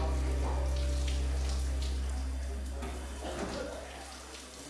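Shower water spraying and splashing steadily, under a low steady hum that fades away over the last two seconds or so.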